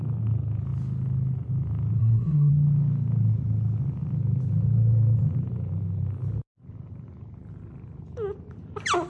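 Domestic cat purring while nursing, a steady low rumble that stops suddenly about six and a half seconds in. Near the end, two short, high squeaks from a young animal, each falling in pitch.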